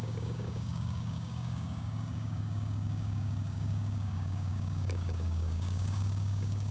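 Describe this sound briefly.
Lifted Chevy mega truck's engine running loud and steady.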